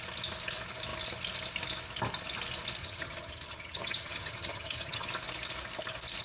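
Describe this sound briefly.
Slices of Spam frying in oil in a frying pan: a steady sizzle with fine crackling.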